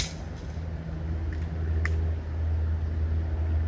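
A single sharp crack of a Brocock BRK Ghost PCP air rifle shot, a moment in, followed by two lighter clicks about a second and a half later, over a steady low hum.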